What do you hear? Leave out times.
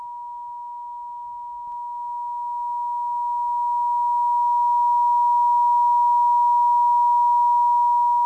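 Steady 960 Hz sine tone from the PhET Sound simulation.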